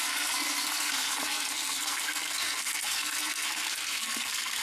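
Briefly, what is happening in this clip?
Toilet flushing: a few sharp knocks.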